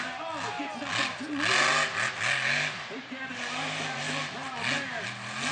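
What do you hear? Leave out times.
Mega mud truck engine revving hard and easing off again and again as the truck races a dirt course, its pitch climbing and falling with each throttle stab.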